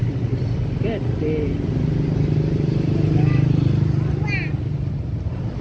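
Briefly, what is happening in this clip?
Steady low engine rumble of buses and street traffic, with people's voices in the background.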